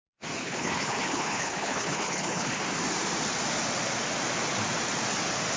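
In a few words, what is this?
waterfall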